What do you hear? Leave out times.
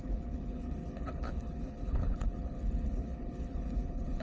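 Wheelchair rolling over tarmac, heard through a camera fixed to the chair: a steady low rumble of wheels and frame vibration with a constant hum underneath. Sharp knocks and rattles come as it goes over bumps.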